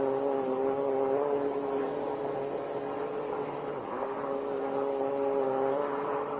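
High-pressure drain jetter's engine-driven pump running with a steady hum, over the hiss of water spraying up out of the drain opening. The hum drops out briefly about three and a half seconds in, then returns.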